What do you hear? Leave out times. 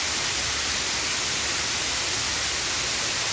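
Small waterfall pouring over a rock ledge into a churning pool: a steady, even rush of falling water.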